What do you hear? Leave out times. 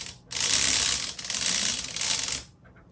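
Wooden gear mechanism of a UGears Windstorm Dragon model kit running after being wound up, a loud rattling, ratchet-like clatter of wooden gears.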